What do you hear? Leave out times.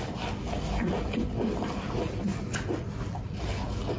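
Close-miked chewing of a mouthful of turkey sub with lettuce and mayo: a run of irregular small wet mouth clicks, some louder than others.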